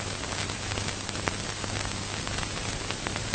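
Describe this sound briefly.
Steady hiss with a low hum and many scattered crackles, slowly growing louder.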